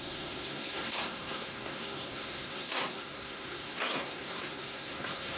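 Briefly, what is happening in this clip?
Food sizzling steadily on a hot flat-top griddle, with irregular sharp taps and scrapes from a metal spatula edge chopping onions against the steel plate.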